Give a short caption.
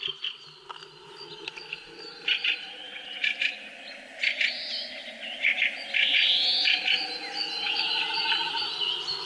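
Birds chirping and calling, some calls rising and falling in pitch, over a steady high insect trill.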